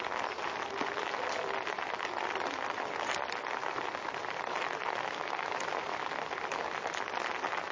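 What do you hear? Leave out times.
Steady rain falling, a dense patter of countless drops with no pause.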